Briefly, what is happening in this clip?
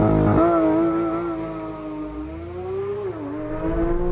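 Porsche 911 GT3 RS's naturally aspirated flat-six revving up sharply on a launch-control start and pulling hard under full acceleration.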